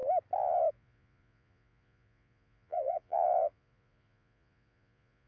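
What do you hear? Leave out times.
Spotted dove cooing.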